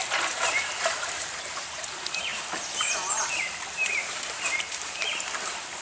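Birds chirping in short repeated calls over the steady rush of a shallow stream, with a few light knocks.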